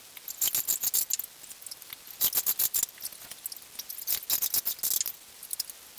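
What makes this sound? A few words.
chair cane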